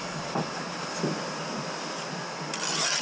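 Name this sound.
trowel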